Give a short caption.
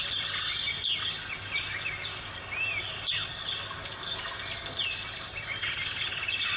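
Several birds chirping and singing together, many short overlapping calls with bursts of rapid trilling notes.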